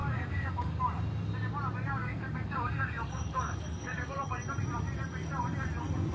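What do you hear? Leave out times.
Busy city street.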